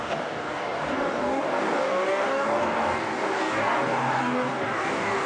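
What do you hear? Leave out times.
2002 Yamaha 50 hp three-cylinder two-stroke outboard running in gear in a test tank.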